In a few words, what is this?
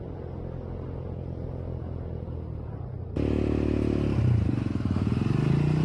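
motorcycle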